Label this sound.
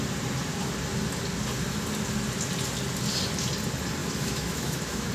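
water tap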